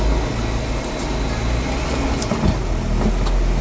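Jeep Wrangler engine running steadily at low revs, heard from inside the cab, while it pulls a Jeep stuck in mud on a tow strap.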